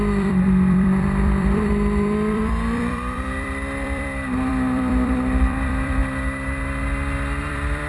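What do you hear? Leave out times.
1999 Yamaha R6's inline-four engine running hard on a race track.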